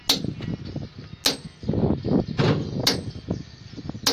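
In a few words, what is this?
sledgehammer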